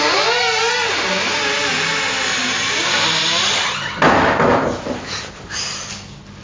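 Wardrobe door creaking open slowly in a long, wavering creak, then a sudden loud thump about four seconds in.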